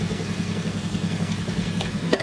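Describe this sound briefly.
Diced chicken, peas and scrambled egg sizzling in a nonstick wok while a wooden spatula stirs and scrapes through them, with a steady low hum underneath.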